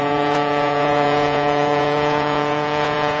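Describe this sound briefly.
Oracle Challenger aerobatic biplane's piston engine and propeller running at high power overhead.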